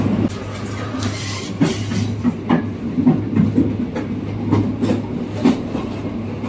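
Class 41 electric locomotive rolling past close by: a steady low hum under a series of irregular wheel clacks over the rail joints.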